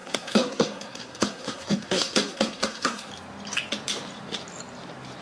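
Thin plastic water bottle being handled: irregular crackling and clicking of the crinkly plastic and its screw cap being twisted, with a little water sloshing.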